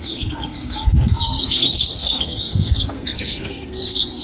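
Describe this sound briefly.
A flock of European goldfinches twittering.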